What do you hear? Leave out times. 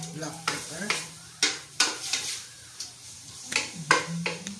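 Wooden spoon stirring cubes of pork belly in a stainless steel pot, scraping against the pot in about ten quick, irregular strokes, over the sizzle of the meat frying in oil.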